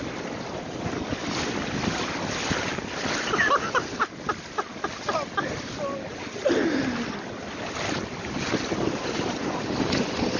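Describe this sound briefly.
Wind buffeting the microphone over sea water washing across a flooded concrete breakwater, waves surging and foaming along its edge.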